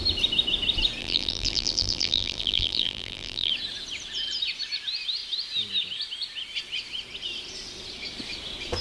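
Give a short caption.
Several small songbirds chirping and twittering continuously in quick repeated trills.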